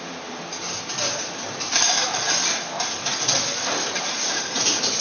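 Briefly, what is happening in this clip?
CNC rebar stirrup bending machine running, feeding steel bar through its straightening rollers and bending it into stirrups.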